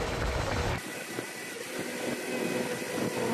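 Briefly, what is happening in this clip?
Heavy diesel semi-truck engine running steadily as the truck is driven up onto a lowboy trailer.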